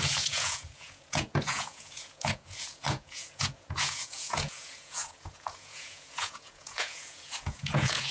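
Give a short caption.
Icee slime with marshmallow beads being squeezed, poked and pressed by hand against a hard surface: irregular sticky crackles, clicks and small pops, some with a soft thud as the hand presses down.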